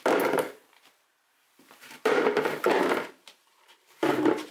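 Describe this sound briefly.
Stacked plastic horse feed bowls pulled apart and set down one after another on a concrete floor.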